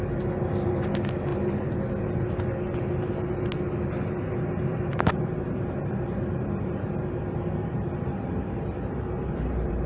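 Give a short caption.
Lift-Mark passenger lift from 2018 travelling downward.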